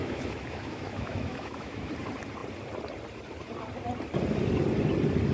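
Wind buffeting the microphone: a steady low rumbling noise that suddenly gets louder about three-quarters of the way through.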